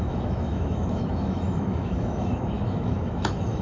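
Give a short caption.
Steady low outdoor background rumble.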